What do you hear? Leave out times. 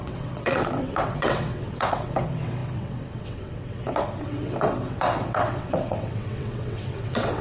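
Wooden spatula stirring thick chicken curry in a non-stick pan to mix in yogurt and chili powder: irregular knocks and scrapes of the spatula against the pan over a light sizzle.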